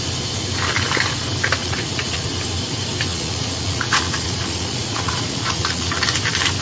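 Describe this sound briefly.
Irregular soft ticks and light patters as raisins are picked apart by hand and dropped onto shredded carrot and cabbage in a plastic bowl, over a steady low hum.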